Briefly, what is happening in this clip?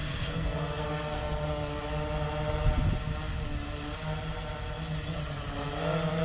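Sky-Hero Spyder 6 hexacopter hovering low.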